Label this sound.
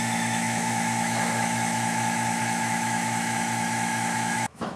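vacuum pump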